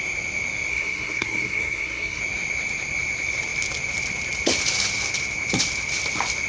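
Steady, high-pitched drone of insects, with a few sharp knocks; the loudest knock comes about two-thirds of the way in, and a smaller one follows about a second later.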